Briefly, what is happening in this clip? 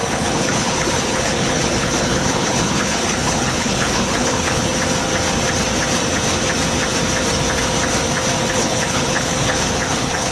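Industrial egg conveyor and grading machinery running.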